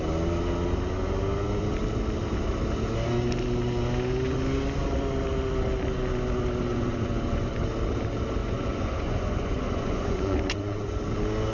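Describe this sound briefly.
Go-kart engine running hard on a lap, its pitch dropping off and climbing again several times as the driver lifts and gets back on the throttle.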